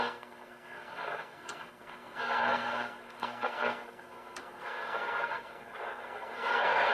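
1930 Philco Model 20 tuned-radio-frequency tube radio playing through its speaker while it is being tuned, giving bursts of static and noise that swell and fade over a steady low hum.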